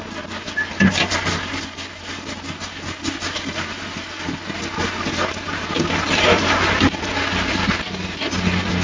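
Light scraping and rubbing with scattered small clicks, and a sharp knock about half a second in, over a faint steady hum.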